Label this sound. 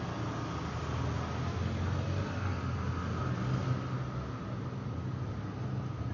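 background noise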